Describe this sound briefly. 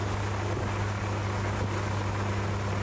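Motorboat engine running at speed with a steady low drone, mixed with wind on the microphone and rushing water from the wake.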